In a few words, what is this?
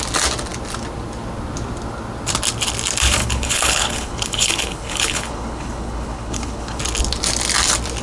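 trading cards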